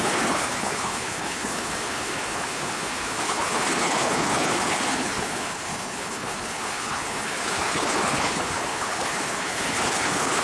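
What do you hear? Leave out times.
Ocean surf: small waves breaking and washing in.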